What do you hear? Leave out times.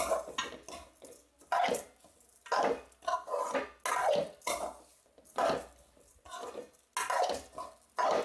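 A spatula stirring long-grain rice as it fries in ghee in a metal pot.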